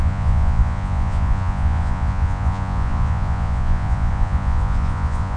Moorlinse, Berlin Buch - near the pond, ambience
20:19 Moorlinse, Berlin Buch